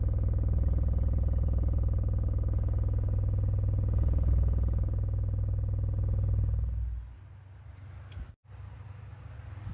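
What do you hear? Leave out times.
JBL 1200-watt car subwoofer played loud by a JBL class D amplifier under a torture test, giving out heavy, sustained bass.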